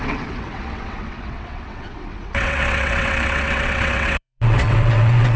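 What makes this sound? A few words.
backhoe engine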